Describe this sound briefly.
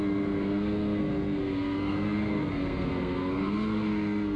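Snowmobile engine revving continuously as the sled is ridden through deep powder, heard from on board; its pitch keeps rising and falling with the throttle, with several sharp brief dips.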